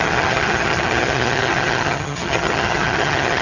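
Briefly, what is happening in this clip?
Brother 2104D overlock machine (serger) running at speed, stitching a seam along the edge of a piece of fabric.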